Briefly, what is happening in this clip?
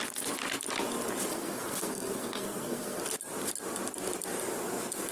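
Plastic packaging crinkling and rustling in irregular bursts, with scattered light clicks and taps.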